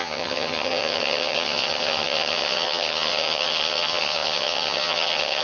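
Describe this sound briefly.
Milling machine taking a facing cut with a 3/4-inch RMR end mill across the top of a cast rocker arm held in a vise, a steady cutting noise.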